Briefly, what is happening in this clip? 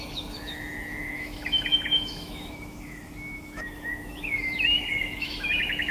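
Several songbirds singing, short varied whistled phrases and chirps overlapping one another.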